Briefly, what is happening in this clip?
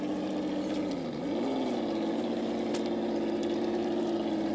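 Simulated engine sound from a KYRC sound kit, played through the small speaker of a 1/8-scale RC Land Rover crawler.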